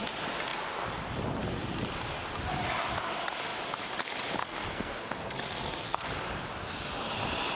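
Hockey skate blades carving and scraping on the ice close up, continuous through the play, with a few sharp clicks.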